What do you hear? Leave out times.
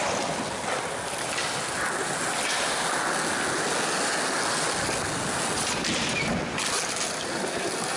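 Skateboard wheels rolling on smooth concrete, with a few sharp clacks of the board being popped and landing on flip-trick attempts.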